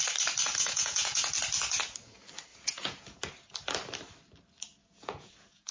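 Marker pen scratching on a small wooden kamaboko board: a quick run of strokes for about two seconds, then a few separate strokes.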